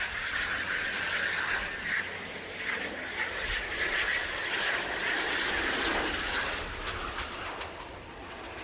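Jet noise from a Eurofighter Typhoon's twin EJ200 turbofans as the fighter comes in low with its gear down and runs along the runway: a steady whine over a rushing rumble, loudest in the middle and easing off near the end.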